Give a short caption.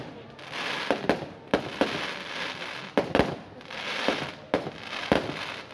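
Fireworks display.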